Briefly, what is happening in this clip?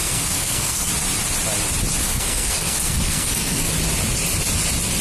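Heavy rain with hail pouring down: a steady hiss.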